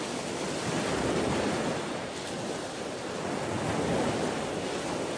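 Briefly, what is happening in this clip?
Ocean waves washing and surging.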